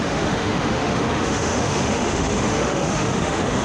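Tatra T815 military truck's air-cooled diesel engine running as the truck drives away across a field: a steady, rough rumble.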